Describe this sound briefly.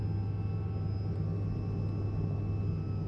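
Helicopter heard from inside its cabin, running steadily: a loud low drone with a few thin high whining tones over it, unchanging throughout.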